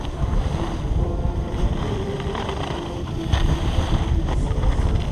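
Wind rushing over an action-camera microphone while skiing downhill, with skis hissing and scraping over packed snow; the scrapes swell briefly a few times as the skier turns.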